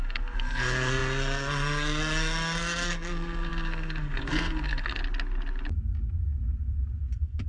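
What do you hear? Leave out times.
Ferrari 360 Modena's V8 through a converted F430 exhaust, heard at the tailpipes under way.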